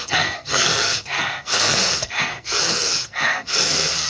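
A person breathing hard in quick, noisy gasps, about two breaths a second, alternating longer and shorter rushes of air.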